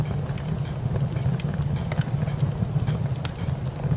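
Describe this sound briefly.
Fire crackling: a steady low rumble with scattered sharp pops and crackles at irregular intervals.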